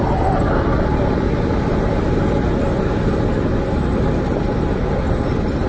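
Steady wind rush and low rumble on the microphone of a camera moving along a paved bike path, mixed with bicycle tyre noise on the asphalt.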